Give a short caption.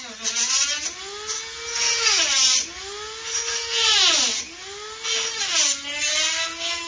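Small handheld power tool with a thin bit working at the Corvette's door edge.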